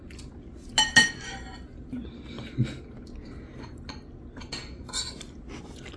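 Metal spoons clinking and scraping on ceramic plates while eating, with one loud ringing clink about a second in and soft chewing between the small clicks.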